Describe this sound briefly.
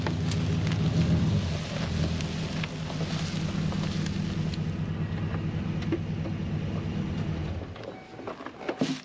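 Chevrolet Silverado 2500HD pickup's engine running as the truck drives slowly, its pitch rising and falling, while the tyres crackle over dry leaves and twigs.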